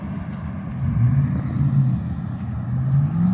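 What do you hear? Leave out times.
A motor vehicle engine speeding up and easing off, its pitch climbing and dropping several times.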